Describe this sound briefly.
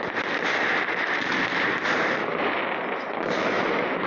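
Many fireworks and firecrackers going off at once across a city: a dense, continuous crackle with many overlapping bangs.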